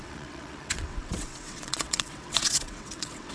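Foil trading-card pack crinkling and tearing as it is pulled open by hand, a run of sharp crackles starting about a second in.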